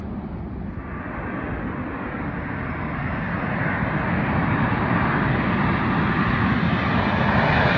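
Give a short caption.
Jet airliners passing low on their landing approach.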